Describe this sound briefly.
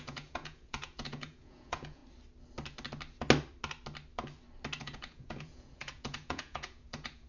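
Plastic keys of a Catiga desktop calculator tapped in quick, irregular succession as a string of figures is entered and added up.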